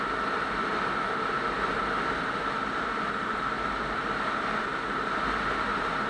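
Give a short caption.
A vehicle cruising steadily on a paved highway: even road and engine noise with a steady high-pitched whine over it.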